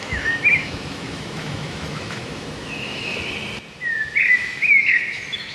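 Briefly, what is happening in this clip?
Birds chirping over a faint outdoor background.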